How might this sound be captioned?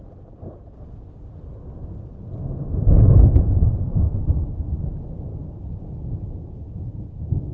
Thunder, distant cracking and rolling, light rain, wind, Toronto. Roof mounted CS-10EM mics.